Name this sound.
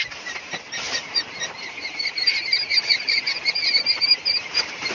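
quail chick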